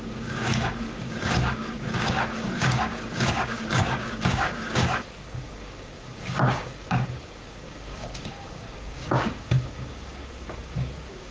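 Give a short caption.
Chef's knife slicing a green bell pepper into strips on a wooden cutting board, the blade knocking on the board in irregular strokes.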